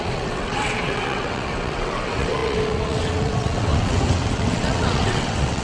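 Shopping-mall ambience: a steady low rumble with faint distant voices, the rumble growing louder from about halfway through.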